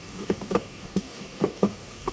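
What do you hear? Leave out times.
Steel rod used as a drift inside a Mitsubishi 4D56 manual transmission case, knocking on metal parts.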